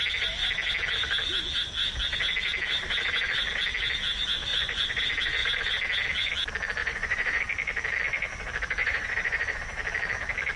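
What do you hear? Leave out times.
Chorus of frogs calling: many overlapping, rapidly pulsed croaks.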